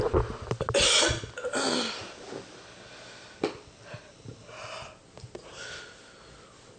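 Microphones being handled with a few low knocks, then a loud cough about a second in and a weaker one about a second later. A sharp click follows, and near the end there is a faint yawn.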